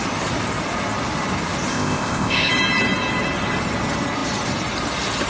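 CNC servo pipe-bending machine running with a steady mechanical noise. A short, high whine of several tones comes about two and a half seconds in, while the bending head moves through a bend.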